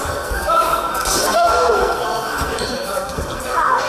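Shouting voices of coaches and referee during a kickboxing bout, loudest in one strong call about one and a half seconds in, over dull thuds of footwork and strikes on the floor mats.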